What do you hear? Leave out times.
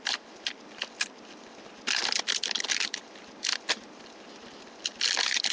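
Thin plastic carrier bag worn over the head crinkling in short bursts as a hand grips and adjusts it at the face.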